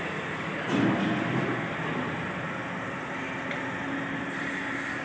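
Belt-driven wood lathe running steadily on its electric motor, spinning a large hollow wooden vessel, with a brief louder patch about half a second in.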